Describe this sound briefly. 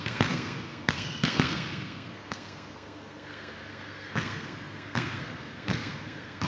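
A ball hitting the hard floor and walls of a large indoor sports hall, each hit echoing.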